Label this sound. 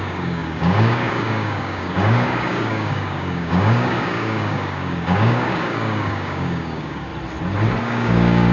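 car engine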